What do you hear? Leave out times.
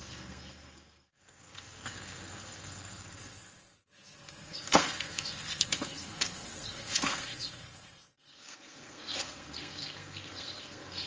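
Outdoor garden ambience in short edited segments.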